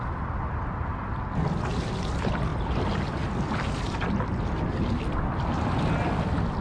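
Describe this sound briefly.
Water rushing and splashing along the hull of a sprint canoe being paddled hard, heard from a camera at the bow, with the splash of the paddle strokes.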